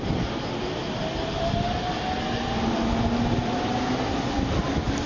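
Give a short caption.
Yamanote Line electric commuter trains running on the rails in a steady rumble. Several motor whines rise in pitch as trains gather speed.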